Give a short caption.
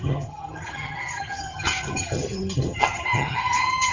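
A rooster crowing.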